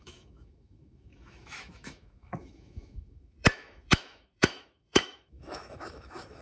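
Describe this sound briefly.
Handling of wooden parts on a workbench.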